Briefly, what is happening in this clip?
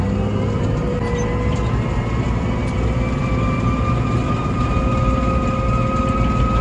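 Komatsu WA100 wheel loader's 4.9-litre diesel engine working under load, heard from the operator's seat.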